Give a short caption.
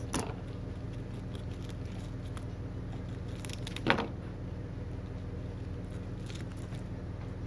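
Hamster gnawing kernels off a corn cob: faint, scattered small crackly ticks over a steady low hum.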